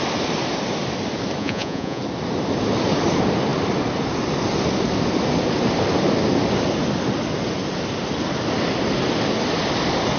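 Surf breaking and washing up a sandy beach in a steady rush, with a single faint click about one and a half seconds in.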